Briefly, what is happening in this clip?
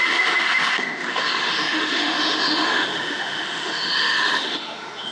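Woodland birdsong: scattered short, high chirps and calls from several small birds.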